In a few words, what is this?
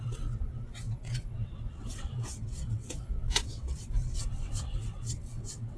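trading cards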